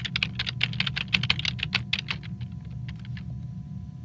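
Typing on a computer keyboard: a fast run of keystrokes for about two and a half seconds, then a few scattered ones, over a steady low hum.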